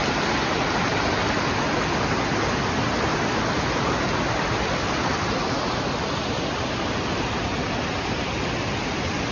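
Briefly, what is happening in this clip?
Steady rush of a shallow rocky creek running over stones.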